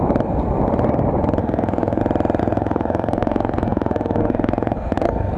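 Honda Tornado 250's single-cylinder four-stroke engine running as the motorcycle rides slowly, picked up by a helmet-mounted action camera, its firing pulses a fast even beat. A brief burst of noise comes about four and a half seconds in.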